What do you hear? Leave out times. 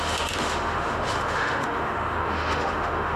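Steady outdoor background noise over a constant low hum.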